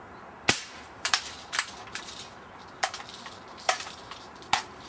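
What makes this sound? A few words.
camera shutter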